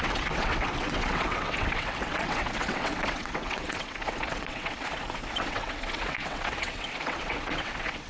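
Mountain bike riding on a dirt trail: a steady rush of tyre noise with many scattered small clicks and rattles.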